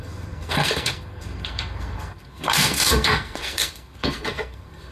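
125cc four-stroke single being kicked over with its kickstart lever: a series of clattering kicks, loudest about three seconds in, with the engine turning over but not catching.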